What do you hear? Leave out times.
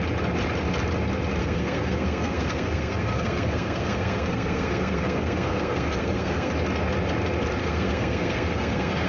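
Cab of X class diesel-electric locomotive X31 under way with a goods train: the engine runs steadily under the clatter of the wheels on the track.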